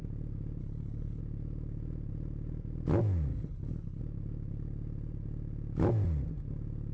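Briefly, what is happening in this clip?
Suzuki B-King's 1340 cc inline-four idling and revved at standstill with about nine throttle blips, each rising sharply and dropping back to idle.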